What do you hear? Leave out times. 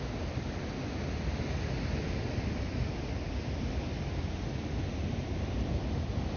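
Sea surf washing against a rocky shore, a steady rushing noise with wind on the microphone.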